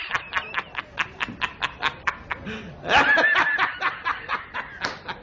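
A man's loud, hysterical laughter: a rapid string of short 'ha's, about four or five a second, rising to a high squealing peak about two and a half seconds in and tailing off near the end.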